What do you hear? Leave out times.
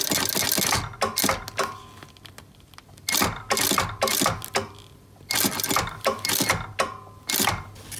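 Industrial sewing machine stitching a zipper onto leather. It goes in several short bursts.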